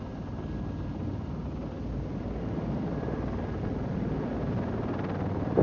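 Helicopter noise heard inside the cabin: a steady low rumble with a faint high whine. A loud thump comes near the end.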